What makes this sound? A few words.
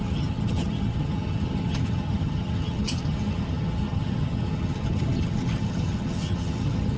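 sanding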